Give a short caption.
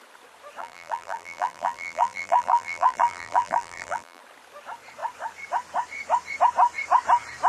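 Zebra calling.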